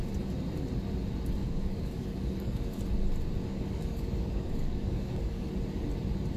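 Jet airliner rolling on the ground, heard from inside the cabin at a window seat over the wing: a steady, loud low rumble of engines and wheels with a faint steady hum.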